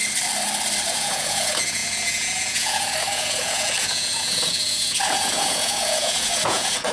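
Boe-Bot robot's continuous-rotation drive servos whirring steadily as it drives, with a couple of knocks near the end before the sound cuts off suddenly.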